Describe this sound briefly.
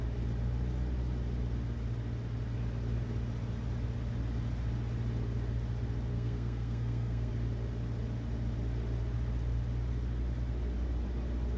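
Cessna 152's four-cylinder Lycoming piston engine and propeller droning steadily, heard inside the small cabin in flight.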